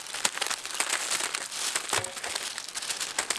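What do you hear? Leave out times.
Plastic wrappers of a heap of Parle Fab! Bourbon biscuit packets crinkling as they are handled, with many small crackles.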